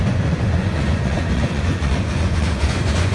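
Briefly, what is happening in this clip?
Freight cars of a CSX manifest train rolling past close by: a steady rumble of steel wheels on the rails.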